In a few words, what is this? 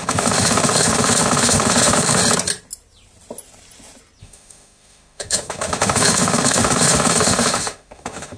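sewing machine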